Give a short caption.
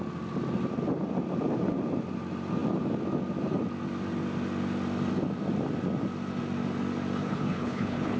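Motorbike engine running steadily under load while riding up a mountain road, with wind rushing over the microphone.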